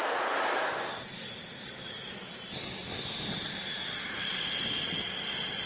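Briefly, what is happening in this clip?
Jet aircraft on an aircraft carrier's flight deck.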